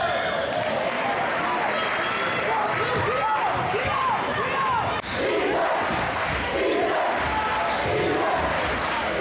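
Crowd in a school gymnasium during a basketball game: steady shouting and cheering from the stands, with a basketball bouncing and sneakers squeaking on the hardwood court.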